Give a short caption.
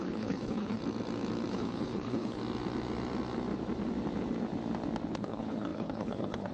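Sport motorcycle engines with aftermarket full exhaust running at highway speed, with heavy wind rush.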